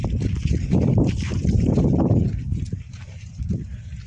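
Footsteps on a dirt and gravel path while a dead gopher on a string is dragged over the ground, scraping along, over a steady low rumble. The noise swells between about one and two and a half seconds in.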